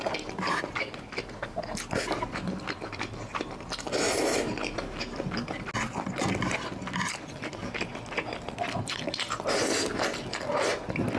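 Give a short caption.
Thick Xinjiang fried rice noodles in oily sauce being slurped into the mouth and chewed, heard up close.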